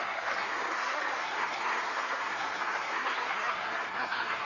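Audience of many people applauding, a dense, steady clapping at a loud level.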